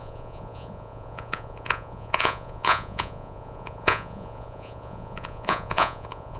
Sound effects > Objects / House appliances
A nintendo switch game case opening and closing.